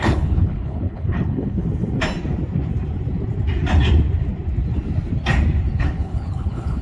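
Open hopper railcars rolling slowly over a road grade crossing: a steady low rumble of wheels on rail, broken by sharp wheel clacks about every second or two.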